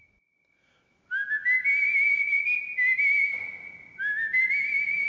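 A man whistling a slow air with his lips, high and clear. After a brief silence, each phrase slides up into a long held note with a slight vibrato, in three phrases.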